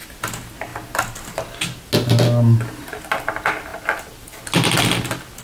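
Light clicks and taps of a small Phillips screwdriver and fingers on the plastic underside of a Dell Latitude D620 as the memory-cover screw is backed out and the cover is worked loose. A short scraping rustle comes near the end.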